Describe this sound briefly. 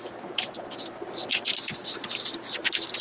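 Plastic laminating pouch with a sheet of paper inside it crinkling and crackling in quick, irregular little clicks as a hand presses and smooths it flat.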